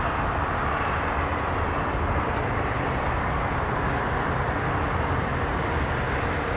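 Steady outdoor background noise: a low rumble with a hiss over it, and two faint ticks.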